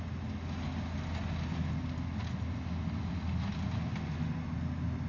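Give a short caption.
Truck-mounted leaf vacuum running steadily, sucking a curbside leaf pile up through its large hose: a continuous low drone with a faint steady whine above it.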